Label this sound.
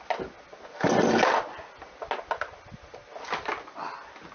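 chainsaw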